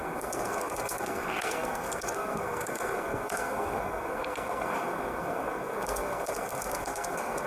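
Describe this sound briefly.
Laptop keyboard being typed on: scattered, irregular keystroke clicks over a steady room hiss.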